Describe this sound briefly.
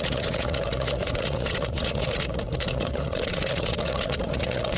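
Steady, loud rushing and rumbling of a dog-pulled dryland rig rolling over a dirt and grass track, with wind buffeting the microphone and many small knocks and rattles from the frame.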